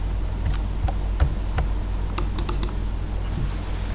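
Sharp clicks from operating a computer's mouse and keys: a few scattered clicks, then a quick run of about four about two and a half seconds in, over a steady low hum.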